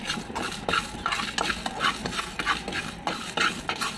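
Whole spices dry-roasting in a non-stick pan, stirred with a plastic spatula: the seeds and dried chillies scrape and click across the pan in a quick, irregular run of short strokes.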